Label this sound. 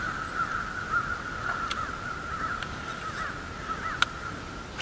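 trolling motor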